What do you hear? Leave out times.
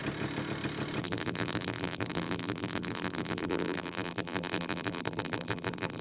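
Suzuki RC two-stroke single-cylinder engine idling steadily.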